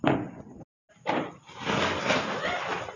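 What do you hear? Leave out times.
A ground firework (a Diwali fountain-type cracker) being lit: two short fizzes.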